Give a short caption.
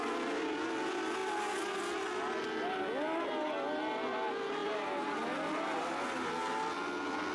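A pack of dwarf race cars with motorcycle engines running hard, several engine notes overlapping and rising and falling in pitch as the cars lap past.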